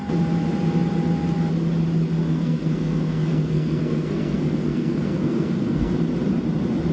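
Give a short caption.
Cabin noise aboard a Boeing 737-700 taxiing, its CFM56-7 engines at idle.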